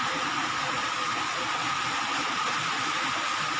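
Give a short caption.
Steady mechanical background noise: a constant hiss carrying a thin, high, unchanging whine.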